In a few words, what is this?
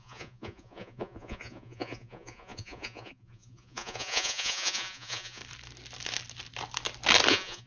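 eating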